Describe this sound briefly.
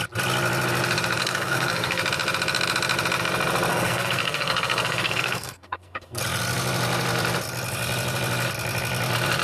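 Scroll saw running and cutting through a thick block of wood: a steady motor hum with a fast, even buzz from the blade's strokes, broken by a few short, sudden gaps.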